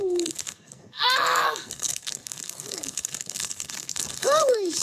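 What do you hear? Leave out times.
A child's wordless vocal sounds, three sliding up-and-down squeals or hoots, over a dense crackling and crinkling of handling noise close to the microphone.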